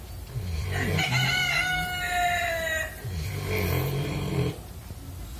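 A rooster crows once, a single drawn-out crow of about two seconds. Several pigs snore in low, slow snores that recur every couple of seconds around it.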